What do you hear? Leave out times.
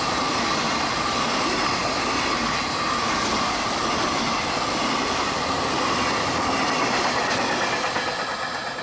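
An EF210 electric freight locomotive and its long train of container wagons passing through a station at speed.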